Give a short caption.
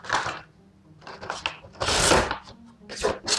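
Thin vacuum-formed plastic packaging tray crinkling and knocking against its cardboard box as it is handled and lifted out.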